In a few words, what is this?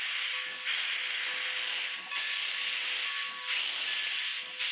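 steam locomotive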